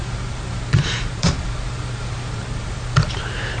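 Computer keyboard keystrokes: three separate clicks, about a second in, again half a second later and once more near three seconds, over a faint steady low hum.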